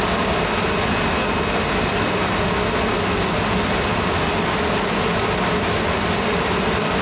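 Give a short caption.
Trailer-mounted shopping-basket washing machine running: a steady machine noise with a rushing, water-like hiss.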